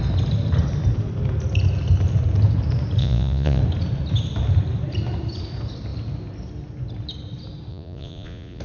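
Indoor handball game: a ball bouncing and players' shoes squeaking on the sports-hall floor, in a reverberant hall. The activity is busier in the first half and quietens toward the end.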